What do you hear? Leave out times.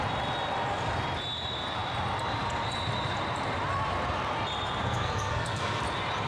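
Steady hubbub of a large hall full of volleyball play: crowd chatter, balls being hit and athletic shoes squeaking on the court floors.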